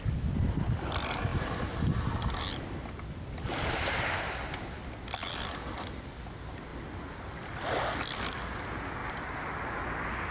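Short rasping bursts from a surfcasting reel, four in all, over the soft rise and fall of surf washing in.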